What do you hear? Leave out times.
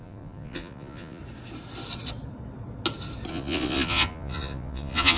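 Serrated knife scraping along the inside edge of an aluminium baking pan to loosen a baked leche flan: a series of short, uneven scrapes with a few sharp clicks of blade on metal.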